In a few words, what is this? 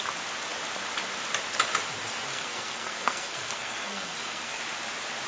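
ambient noise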